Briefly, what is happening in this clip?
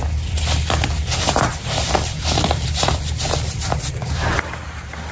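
Hands squeezing and crumbling dyed baking soda: irregular soft crunches and crackles.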